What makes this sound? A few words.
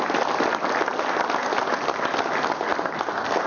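applause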